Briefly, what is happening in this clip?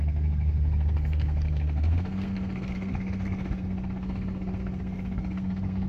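Toyota 1JZ straight-six engine running under load while driving, heard from inside the cabin, its note rising and falling several times with the revs. It knocks, which the owner takes for a very serious rod knock.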